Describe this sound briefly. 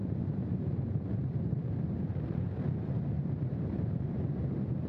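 Heavy, steady wind noise on the microphone of a Honda VFR750 motorcycle riding at speed, with the bike's V4 engine running steadily underneath. The sound stays even throughout, with no gear changes or revving.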